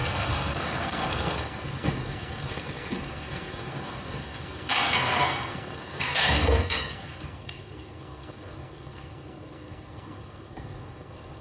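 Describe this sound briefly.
Thick char siu glaze sizzling in a frying pan as the pork pieces are turned with chopsticks.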